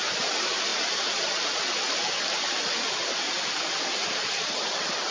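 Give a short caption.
Steady rushing noise of flowing water.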